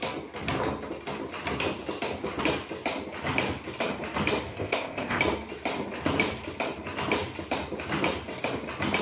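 Hand-cranked cardboard horse-race toy running, its wooden sticks and cardboard parts clattering in fast, uneven taps as the horses bob up and down. The clatter stops abruptly just before the end.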